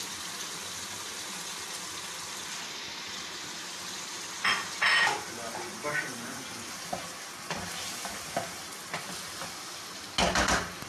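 Chicken pieces and chopped tomatoes sizzling steadily in a non-stick wok. A wooden spatula stirs and scrapes against the pan, with two louder clusters of knocks, about four seconds in and again near the end.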